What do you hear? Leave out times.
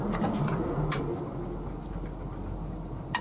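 Handling noises of small plastic parts and a hot glue gun on a wooden tabletop: light rustling and a few sharp clicks and ticks.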